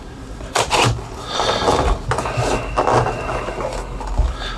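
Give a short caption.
Cardboard box and plastic blister pack being handled and turned over on a tabletop: scattered rubbing, light scrapes and clicks.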